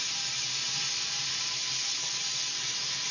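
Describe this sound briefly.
Handheld plasma cutter running a steady arc along the seam of a steel air compressor tank: a continuous, even hiss with a faint low hum underneath.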